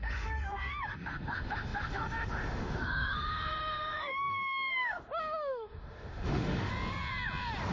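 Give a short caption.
A steady low hum from the slingshot ride's machinery while the capsule is held on the ground.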